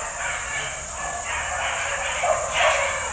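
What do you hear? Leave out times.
Several faint, uneven animal calls from a distance, one after another.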